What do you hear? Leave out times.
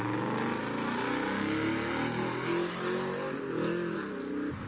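Car and truck engines revving and accelerating along the street, their pitch rising and falling several times, with a steady low exhaust rumble.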